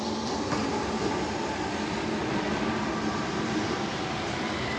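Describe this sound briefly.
A multi-car electric street tram passing close by on street track: its wheels rumble on the rails, and its traction motors whine in several gliding tones that slowly rise in pitch.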